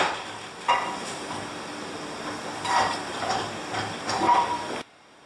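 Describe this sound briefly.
A metal rod sliding through holes in a homemade leg press's steel frame, with several metal clanks and scrapes that ring briefly.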